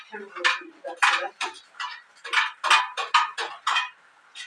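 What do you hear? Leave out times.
Kitchenware being handled at a counter: dishes and cutlery clinking and knocking in quick, irregular strikes.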